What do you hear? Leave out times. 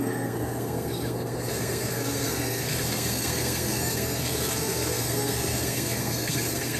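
Water running from a chrome bathroom tap into a sink.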